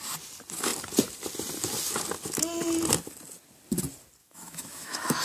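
Paper and packaging being handled and rustled as gift items are unwrapped, a run of short rustles and taps, with a brief drop-out to near silence about three and a half seconds in.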